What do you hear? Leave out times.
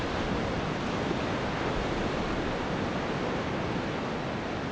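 Choppy sea and surf washing steadily.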